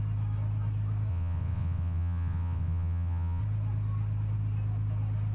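Ferry boat's engine running at a steady cruising speed, a loud, even low drone that does not change.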